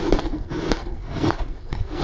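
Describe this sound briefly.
Ice chunks coated in matcha powder being bitten and chewed close to the microphone: a dense, irregular run of crisp cracking crunches.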